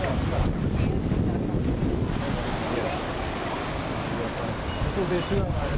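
Wind buffeting the microphone over the steady rush of sea surf breaking on rocks, with faint voices in the background.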